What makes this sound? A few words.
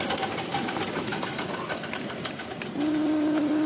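steam whistle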